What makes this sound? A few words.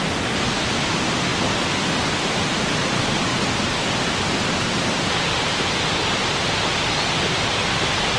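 forest ambience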